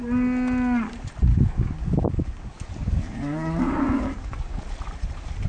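Cattle mooing twice: a steady call about a second long right at the start, and a second call that wavers in pitch about two and a half seconds in. Two heavy low thumps fall between the calls.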